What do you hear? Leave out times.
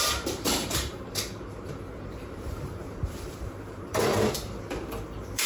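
Kitchen handling noises.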